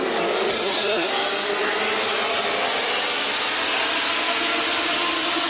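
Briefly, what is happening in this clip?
A pack of Legend race cars at racing speed, their Yamaha four-cylinder motorcycle engines running hard together. The result is a steady, dense wall of engine noise in which several engine notes slowly shift in pitch as cars pass and come through the turns.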